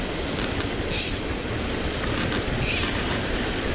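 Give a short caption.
Steady rush of a mountain stream running over rocks and boulders.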